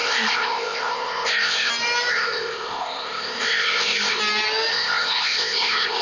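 An electric power tool's motor running with a steady whine, its pitch sagging a little now and then as it takes load.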